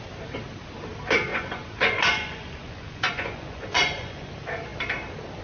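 Steel clanks with a short metallic ring, about six in a few seconds, the loudest near the middle, from a tractor's three-point hitch boom pole and its hitch fittings being shifted by hand.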